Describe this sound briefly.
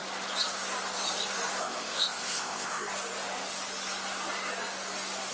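Radio-controlled touring cars racing on an asphalt track, their motors whining up again and again as they accelerate out of corners, over a steady low hum.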